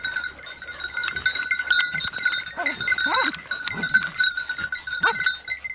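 Hunting dogs' collar bells jingling without a break, with the dogs whining, and two short falling yelps, one about halfway through and one near the end.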